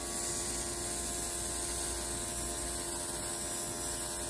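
Airbrush spraying metallic gold colour: a steady hiss of air over the constant hum of its small electric compressor.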